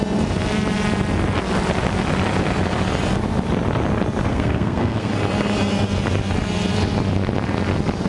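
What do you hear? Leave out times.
Steady motor hum from the drone carrying the camera, holding a nearly constant pitch that shifts slightly now and then, with wind on the microphone.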